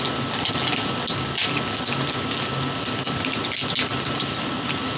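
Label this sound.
plastic wrapper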